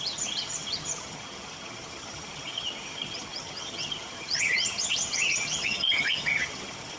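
Red-whiskered bulbul singing: quick, bright whistled phrases in two bursts, one at the start and a louder, busier one from about four seconds in, with softer notes between.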